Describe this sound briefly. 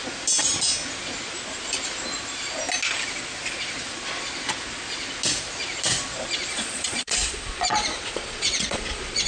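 A hammer striking a steel reinforcing bar laid across a stone.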